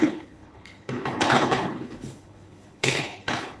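Plastic clicks, rattles and knocks as the lid of a Tupperware Extra Chef hand chopper is unlatched and lifted off its bowl, with the sharpest knocks near the end.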